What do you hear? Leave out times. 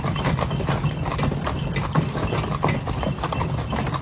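A pair of cart horses' hooves clip-clopping on a dirt track as they pull a horse-drawn cart, with a steady low rumble underneath.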